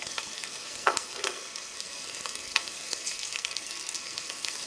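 Diced onions frying in hot oil in a stainless steel pan: a steady sizzle with crackles and pops throughout, a couple of louder pops about one and three seconds in.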